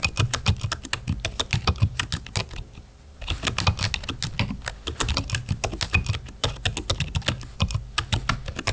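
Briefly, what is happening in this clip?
Fast, steady typing on a Vortex Model M SSK keyboard fitted with Gazzew Boba U4 silent tactile switches on an FR4 plate with Poron foam, giving soft, muted keystrokes.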